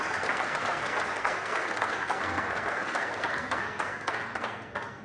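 Audience applauding steadily, dying away about four and a half seconds in.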